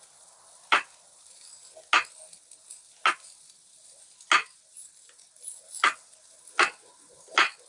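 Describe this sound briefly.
Knife chopping on a cutting board.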